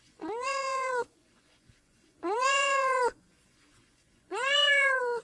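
Cat meowing: three drawn-out meows about two seconds apart, each rising and then falling in pitch.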